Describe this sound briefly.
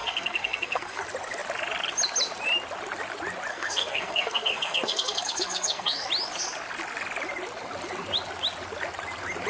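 Domestic canary singing continuously in rapid trills and chirped phrases, over a steady trickle of running water.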